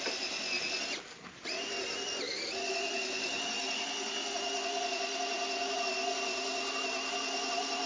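Hand-held electric drill with a large bit boring through a timber beam: a steady motor whine that cuts out briefly about a second in, dips in pitch once as it starts again, then runs evenly.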